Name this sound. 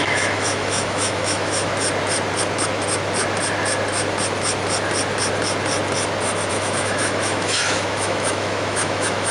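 coloured pencil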